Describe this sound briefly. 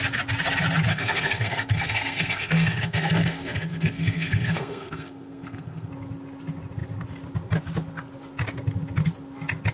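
Workbench handling noises from a switch-mode power supply being worked on.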